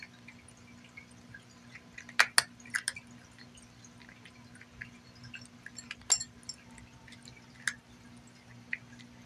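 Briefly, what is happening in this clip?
A domestic cat crunching dry kibble from a ceramic saucer: quiet, irregular crisp crunches and clicks, a few of them louder, over a faint steady low hum.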